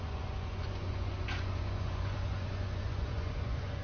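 A 2022 Toyota Tundra's 3.4-litre twin-turbo V6 idling with a steady low rumble, with one sharp click about one and a half seconds in.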